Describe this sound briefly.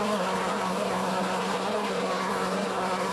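Kubota ARN460 rice combine's diesel engine and threshing machinery running steadily under load, heard from inside the cab.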